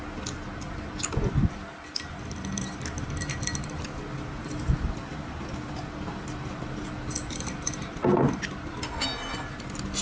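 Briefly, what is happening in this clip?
Scattered light clinks and knocks of tableware at a table.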